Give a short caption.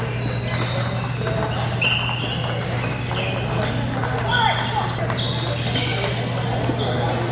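Table tennis balls clicking off paddles and tabletops in quick, irregular strikes, from the rally at hand and from nearby tables, echoing in a large hall. Voices chatter throughout, over a steady low hum.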